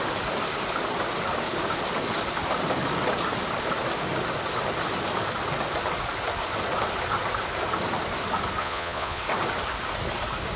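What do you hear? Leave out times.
Steady rainfall: an even, unbroken hiss of falling drops.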